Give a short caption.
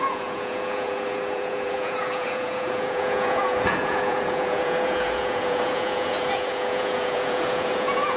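Large forging press and shop machinery running with a steady whirring drone and a constant hum, while the press forms a red-hot steel plate into a dished head.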